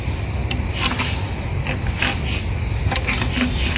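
Channel-lock pliers working a radiator hose clamp, giving a few sharp metal clicks and scrapes as the jaws keep slipping off the clamp's ridges.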